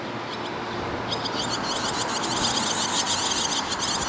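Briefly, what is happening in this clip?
Fledgling barn swallows begging for food.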